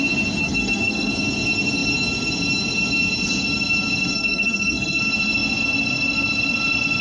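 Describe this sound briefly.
A Class 717 electric multiple-unit train running beside the platform.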